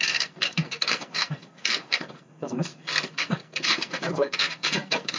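Steel shovel rocked back and forth with its blade on a concrete floor, giving many short, irregular scraping and rubbing strokes with an occasional creak, as the wooden handle is worked loose from the blade's socket once its rivet has been drilled out.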